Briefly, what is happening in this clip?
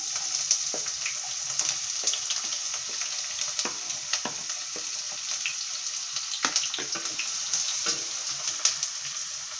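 Chopped onions sizzling steadily in hot oil in a nonstick kadai, with frequent small taps and scrapes from a wooden spatula stirring them. The sizzle eases slightly over time.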